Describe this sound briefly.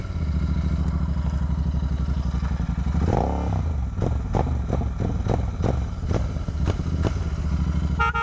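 Royal Enfield 650 parallel-twin engine through an open, barrel-type aftermarket exhaust, heard while riding. It runs at low revs.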